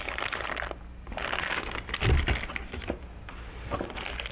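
Clear plastic bag crinkling as a bagged charger cable is handled, in a quick run of crackles, with a soft thump about halfway.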